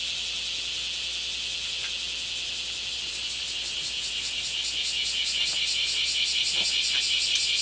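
Cicadas singing: a steady high buzz that, about halfway through, turns into a rapid even pulsing and grows louder.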